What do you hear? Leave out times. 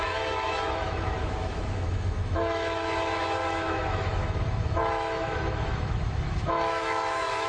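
Freight locomotive air horn sounding a string of about eight blasts, long and short.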